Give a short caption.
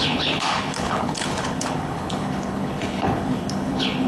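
Ratchet with a 10 mm socket clicking in quick runs as the ignition coil bolts are undone, with clinks of the metal tool against the engine.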